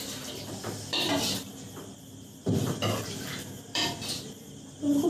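A steel ladle clinking against a stainless-steel serving bowl as food is ladled out: three sharp knocks a second or so apart.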